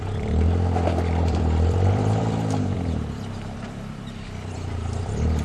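Suzuki Jimny JA11's small three-cylinder engine pulling the 4x4 at crawling speed over a rocky dirt mound. The revs rise about half a second in, swell and then fall back to a low, steady note, with a short blip of throttle near the end.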